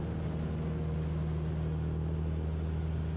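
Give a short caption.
Van's RV-8's piston engine and propeller droning steadily in flight.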